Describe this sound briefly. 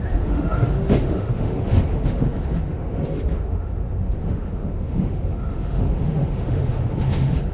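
Passenger train cars rolling directly overhead, heard from between the rails: a heavy rumble of wheels on the rails with sharp clacks as the wheels pass.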